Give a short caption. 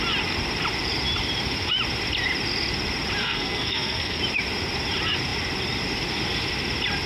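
Wild birds calling with many short, scattered chirps and calls over a steady high-pitched hum.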